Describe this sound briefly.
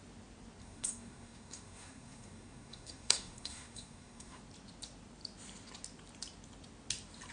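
Eurasier puppy lapping and splashing water in its bowl, pawing at it in play.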